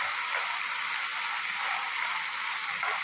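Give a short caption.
Garlic, green and dried red chilies and curry leaves sizzling in hot oil in a nonstick frying pan, with scattered clicks of a metal spoon stirring against the pan.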